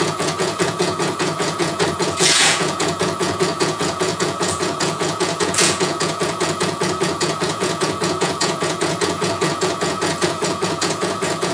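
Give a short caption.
CNY E900 computerized embroidery machine stitching a design: a fast, even chatter of needle strokes as the hoop carriage steps the fabric along.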